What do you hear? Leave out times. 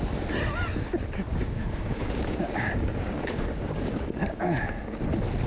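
Steady wind rush on the microphone of a handlebar-mounted camera as a mountain bike rolls fast down a dry dirt trail, with small scattered clicks and rattles from the tyres and bike over the ground.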